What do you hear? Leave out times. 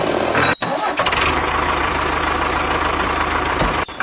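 Tractor engine running steadily with a low rumble.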